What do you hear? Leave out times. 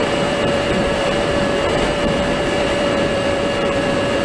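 Emax 2205 2600kv brushless motor and propeller of a Wing Wing Z-84 foam flying wing on a 4S battery, heard on board in flight: a steady high whine over rushing wind.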